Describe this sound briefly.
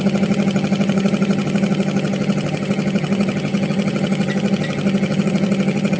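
Belt-driven reciprocating air compressor running steadily under load, pumping up its tank as the pressure climbs toward the pressure switch's cut-out.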